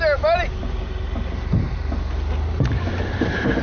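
A motor vehicle's engine running with a steady low rumble, fading out near the end. A few syllables of a voice are heard in the first second.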